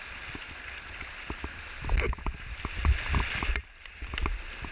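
Creek water rushing and splashing around river tubes going through a shallow rapid, with scattered knocks and low thumps; the loudest knock comes about two seconds in.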